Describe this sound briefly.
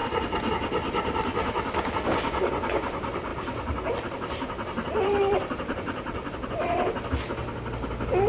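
German shepherd–boxer mix panting steadily while whelping, with a few short, faint squeaks from her newborn puppy.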